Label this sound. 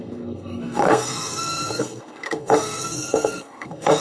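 electric screwdriver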